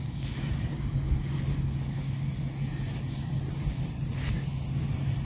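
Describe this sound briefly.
Pickup truck engine approaching, a faint steady low hum that grows slowly louder as the truck drives in.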